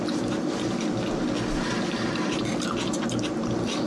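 Close-miked chewing of a mouthful of escargot: soft, wet mouth clicks and smacks over a faint steady hum, with a light tap near the end as the fork goes back into the skillet.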